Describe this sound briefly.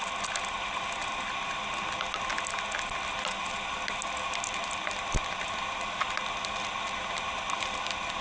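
Irregular small clicks and plastic crinkling as a piston ring is worked onto a diesel piston over a plastic sleeve, over a steady faint hum.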